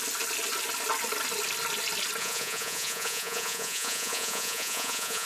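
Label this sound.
water tap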